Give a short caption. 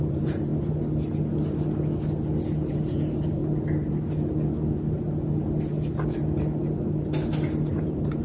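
A steady low electrical or appliance hum, with faint scattered taps and soft rustles of hands rolling masa dough into balls on a wooden cutting board.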